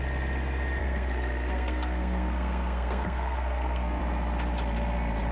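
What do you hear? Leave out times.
Excavator's diesel engine running steadily while it works, with light scattered clicks.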